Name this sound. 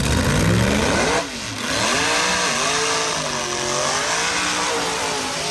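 race car engine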